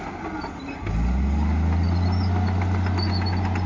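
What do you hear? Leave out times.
Komatsu crawler bulldozer's diesel engine running hard as it pushes soil, a loud steady low drone.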